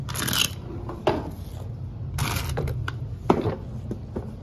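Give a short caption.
Dirty water sloshing and splashing in a wet/dry shop vacuum's plastic tank as it is opened and handled.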